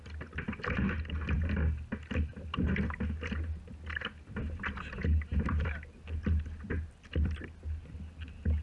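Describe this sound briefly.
Water slapping and splashing irregularly against the hull of a plastic fishing kayak, heard close up, over a steady low rumble of wind on the microphone.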